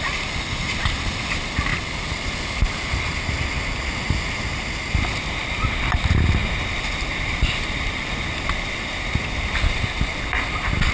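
Steady rush of swollen, muddy floodwater pouring over a low dam. A few sharp clicks and knocks come through, and there is a brief low rumble about six and a half seconds in.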